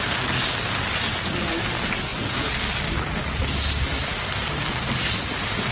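Garlic and anchovies sizzling steadily in a disco (plow-disc pan) over a wood fire: an even frying hiss.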